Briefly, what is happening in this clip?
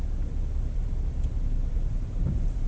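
Steady low rumble inside a Jeep's cabin, its engine idling while stopped, with a few faint soft taps.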